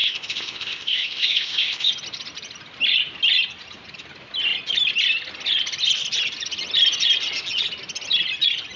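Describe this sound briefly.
Many budgerigars chattering and chirping together: a dense, continuous high-pitched twittering that swells and dips in loudness.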